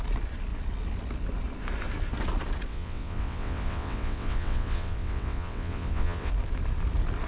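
E-mountain bike ride down a rough trail: a heavy, steady rumble of wind and jolts on the action camera's microphone, with tyre crunch and scattered rattles and clicks from the bike.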